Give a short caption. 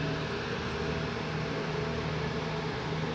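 Class 222 Meridian diesel multiple unit pulling away, its underfloor diesel engines giving a steady drone.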